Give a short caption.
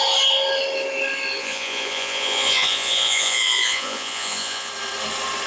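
Stihl MSA 140 battery chainsaw with a narrow carving bar running and cutting into a spruce slab.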